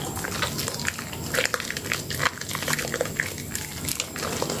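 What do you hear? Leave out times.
Wet squelching and crackling of lather as hands squeeze and knead a soaked bar of Dermythol Green soap in a basin of foam, a dense run of short squishes and pops.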